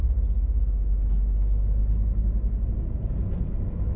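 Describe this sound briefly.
Scania R450 lorry's 13-litre straight-six diesel engine running under way, a steady low rumble with road noise and a few brief clicks and knocks.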